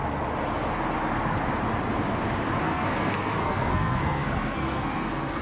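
Road traffic: a car passing on the street, a steady rush of tyre and engine noise that swells slightly toward the middle and eases a little near the end.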